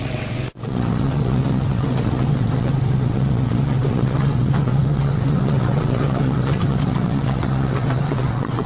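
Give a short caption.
Wulai's small narrow-gauge tourist train running steadily along its track, heard from aboard: a continuous low rumble and hum of the wheels and drive.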